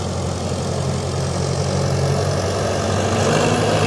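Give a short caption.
A motor vehicle's engine running steadily, growing gradually louder.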